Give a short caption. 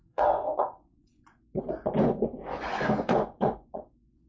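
Kitchen handling noises.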